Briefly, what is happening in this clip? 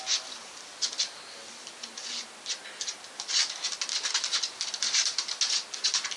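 Scuffling and rapid clicking of a Staffordshire bull terrier's and a Jack Russell terrier's claws and paws on a hard floor as they tussle in play. The clicks come in irregular flurries.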